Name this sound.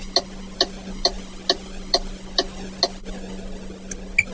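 turn signal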